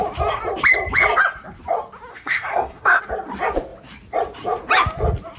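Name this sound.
dog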